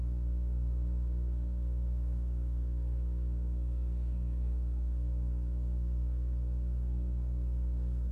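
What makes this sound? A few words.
mains hum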